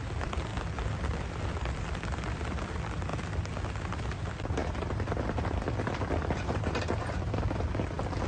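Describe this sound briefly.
Steady rain pattering on a tent tarp, an even hiss full of small drop ticks.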